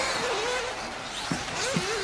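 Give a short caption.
Several electric RC off-road buggies racing, their motors whining up and down in pitch as the drivers accelerate and brake through the track's turns and jumps.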